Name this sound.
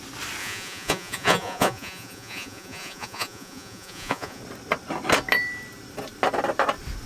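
moka pot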